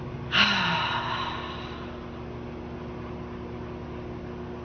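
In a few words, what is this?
sigh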